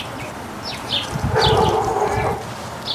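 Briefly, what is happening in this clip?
Small birds chirping outdoors, with many short, high chirps at irregular intervals.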